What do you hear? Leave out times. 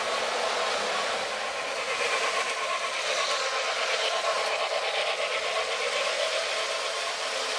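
Several O gauge electric model trains running on three-rail track, a steady mechanical running noise of motors and wheels on the rails.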